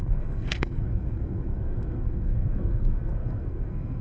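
Inside a moving car: a steady low rumble of engine and tyre noise while driving. Two short clicks just under a second in.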